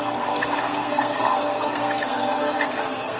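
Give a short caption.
Tabletop water fountain running: a steady trickle of water down a textured slate-style wall into a basin of pebbles.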